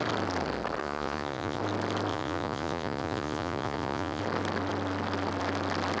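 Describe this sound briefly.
Motorcycle engine running at a steady cruise under heavy wind and road noise on the microphone.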